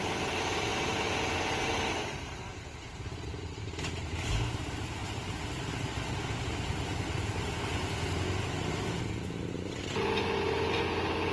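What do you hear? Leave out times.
Diesel engine of a crane tow truck running steadily while driving its winch to pull a truck out of a ravine.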